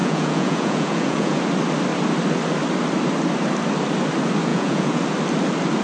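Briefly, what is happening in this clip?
Steady rushing of fast-flowing creek water below a dam: an even, unbroken noise with no changes.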